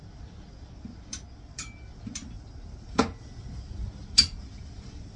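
Light clicks and taps from tools being handled, scattered and faint, with two sharper clicks about three and four seconds in.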